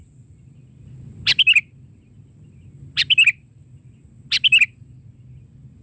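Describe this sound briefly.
Sooty-headed bulbul (kutilang) calling vigorously: short sharp chirps in quick groups of two or three.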